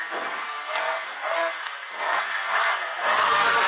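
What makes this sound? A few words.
rally car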